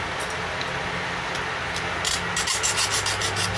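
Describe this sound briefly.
Small hand file scraping back and forth along the sharp cut edge of a thin tin-can-like metal lantern part, deburring it by hand.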